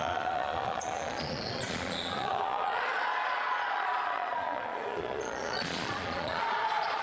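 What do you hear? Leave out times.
Voices of players and spectators echoing in a gym hall, with sharp smacks of volleyball hits and a few short, high sneaker squeaks on the hardwood court.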